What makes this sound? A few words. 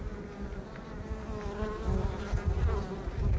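honeybee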